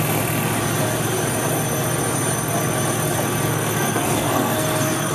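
Steady roar of a burning building being doused by fire hoses: the rush of hose streams and flames, with faint thin high whines over it.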